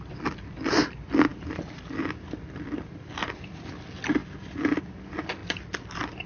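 Close-miked eating: irregular chewing and biting as adobo chicken feet are gnawed, with a few louder bites.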